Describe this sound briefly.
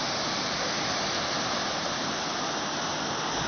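Steady rushing wash of ocean surf breaking on a sandy beach.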